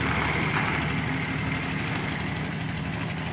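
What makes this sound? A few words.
vehicle engine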